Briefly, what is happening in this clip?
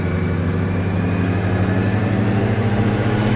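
Touring motorcycle's engine running under way, a steady low hum under road and wind noise.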